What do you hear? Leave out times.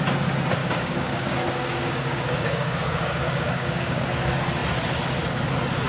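Metra commuter train of bilevel coaches passing close on the near track, its wheels clattering over the rails, while an autorack freight train rolls on alongside.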